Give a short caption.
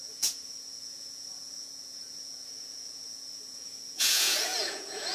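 Steady hum of a robotic casting-deburring cell.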